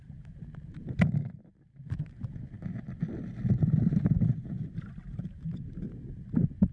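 Muffled underwater noise of a diver moving in a river, heard through the camera's waterproof housing: a low rumble of moving water with a sharp knock about a second in and two quick knocks near the end.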